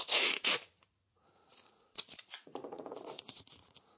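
Masking tape being ripped off its roll and torn into strips: a loud sharp rip at the start, then a longer buzzing pull of tape off the roll between about two and three and a half seconds in.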